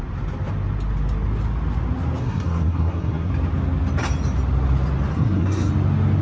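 A motor vehicle engine running, its hum slowly growing louder and creeping up in pitch. Two sharp metal clinks from hand tools on the truck's steel, one a little past halfway and one near the end.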